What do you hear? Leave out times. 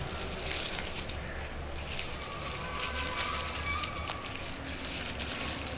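Plastic bag strips crinkling and rustling faintly as they are worked with a plastic crochet hook, in small irregular crackles over a low steady hum.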